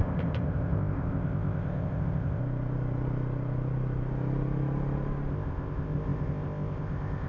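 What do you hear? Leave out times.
Yamaha MT25's two-cylinder engine running under way as the bike is ridden.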